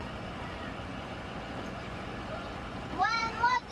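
Steady rumble of a vehicle engine idling, then a girl's high-pitched shouting about three seconds in.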